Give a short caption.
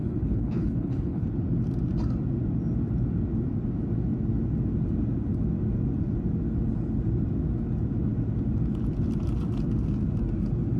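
Steady low cabin rumble of a Boeing 737-900ER in descent, airflow and CFM56-7B engine noise heard from inside the passenger cabin, with a few faint clicks or rattles.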